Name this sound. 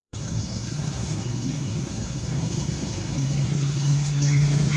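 vehicle engine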